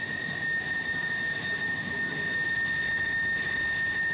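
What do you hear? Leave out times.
Grumman F-14 Tomcat fighters taxiing at low power: their jet engines give a steady high-pitched whine over a broad rush of noise.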